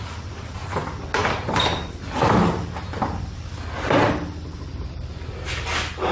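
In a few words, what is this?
wooden board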